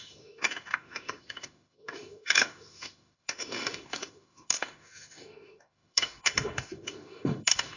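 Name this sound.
metal parts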